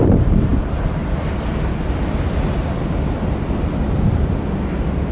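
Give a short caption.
Surf breaking on a pebble storm beach, with wind buffeting the microphone.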